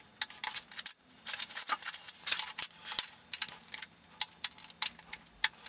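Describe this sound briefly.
Mosaic tiles clicking and clinking against one another, in irregular runs of small sharp taps, as the tile sheets are set and nudged into place by hand.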